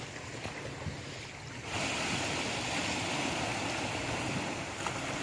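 Small waves washing onto a sandy beach, with wind on the microphone. The sound changes abruptly about one and a half seconds in.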